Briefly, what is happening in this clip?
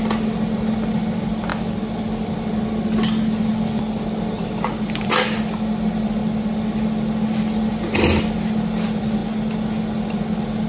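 Scattered metallic clinks and knocks from tools and sheet-metal parts being handled, about a dozen spread unevenly.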